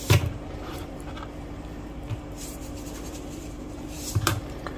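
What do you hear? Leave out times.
Spice shaker and hands working dry rub into raw chicken drumsticks on a wooden cutting board: a handful of scattered taps and knocks.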